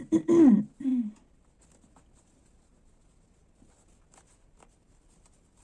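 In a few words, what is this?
fabric rustling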